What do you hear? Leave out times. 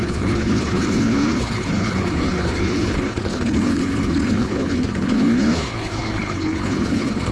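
Kawasaki KX500's two-stroke single-cylinder engine running while the dirt bike is ridden, revving up and down with the throttle.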